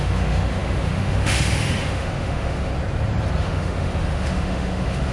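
Steady low rumble of an idling vehicle engine, with a short, sharp hiss about one and a half seconds in.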